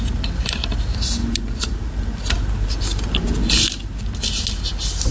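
Origami paper rustling and crinkling as it is folded into a triangle and the crease is pressed flat with the fingers, with scattered short crisp ticks and a few brief scrapes.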